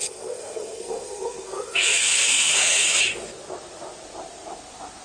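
A child's hushing "shhh", heard twice. The first ends just after the start, and the second comes about one and a half seconds in and is held for over a second.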